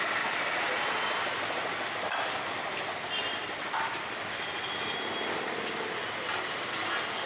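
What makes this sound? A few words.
pot lid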